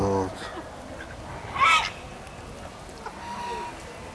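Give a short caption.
Geese and ducks calling in an aviary.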